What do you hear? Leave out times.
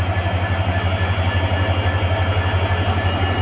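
Indian Railways passenger express pulling out of the station, its coaches rolling past with a steady, loud low rumble.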